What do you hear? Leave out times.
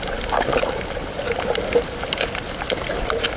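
Muffled underwater sound of shallow reef water: a steady low rush of moving water, scattered with many short sharp clicks and crackles.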